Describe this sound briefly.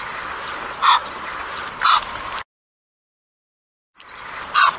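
Egyptian goose calling.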